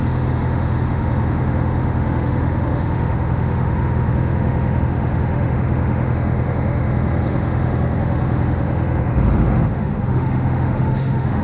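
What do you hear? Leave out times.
Fire engine's engine running steadily at idle.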